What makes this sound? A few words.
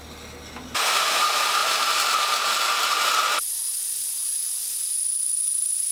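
band saw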